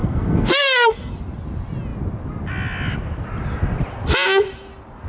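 Hooded crows cawing: two loud, drawn-out caws that rise and then fall in pitch, about half a second in and again about four seconds in, with a fainter, harsher caw between them.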